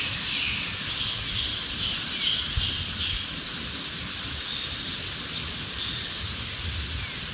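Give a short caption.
Songbirds chirping and singing in short, scattered phrases over a steady high hiss, with a few soft low thumps.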